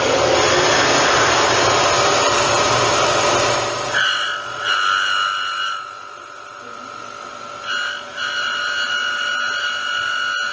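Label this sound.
milling machine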